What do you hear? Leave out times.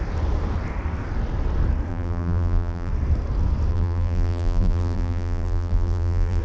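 Wind buffeting the microphone of a bicycle-mounted camera as it rides along, a steady low rumble, with street traffic noise behind it.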